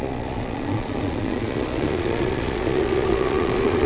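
Electric train's traction motor and inverter whine, several tones slowly rising in pitch over a steady rumble as a train pulls away from the platform.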